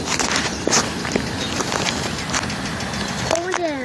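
Low, quiet background with a few faint, scattered clicks and ticks, then a man's short "oh, yeah" near the end.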